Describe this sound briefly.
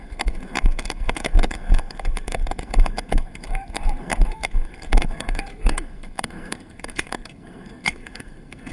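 Airsoft guns firing across a field.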